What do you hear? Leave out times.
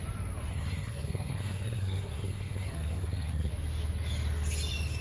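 A chorus of short, high chirping and squawking calls from treetops holding a roost of fruit bats.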